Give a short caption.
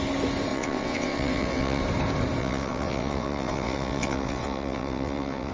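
Steady wind buffeting the microphone while under sail, with a few faint clicks.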